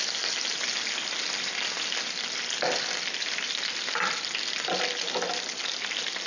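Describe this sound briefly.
Browned chicken thighs sizzling and crackling in hot fat in a skillet, with a few sharp knocks of the tongs as pieces are lifted out.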